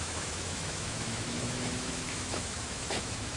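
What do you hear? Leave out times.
Steady hiss of outdoor background noise on the camera's microphone.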